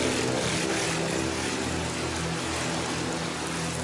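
A steady engine drone under an even hiss, like an aircraft passing, with no change in pitch.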